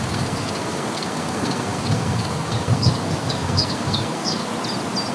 An Sanctoir, Bawnaknockane, Ballydehob, Co. Cork, Ireland - Soundwalk at An Sanctóir on World Listening Day 2021
To celebrate World Listening Day, an annual event since 2010, a soundwalk was organized in the secluded nature reserve at An Sanctóir in the heart of West Cork. Seven participants took their ears for a walk and enjoyed a beautiful afternoon.